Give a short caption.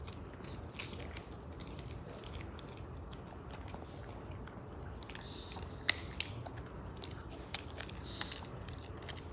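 A Maltese dog chewing and crunching a hard dental chew, with irregular crunches in two spells.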